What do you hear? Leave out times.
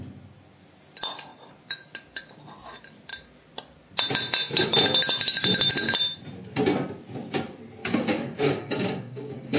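Brass pestle knocking and clinking against a brass mortar as ground walnuts are worked and tapped out.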